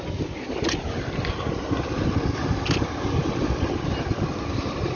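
A vehicle engine running with a steady low rumble. Two short sharp clicks come about a second and two and a half seconds in.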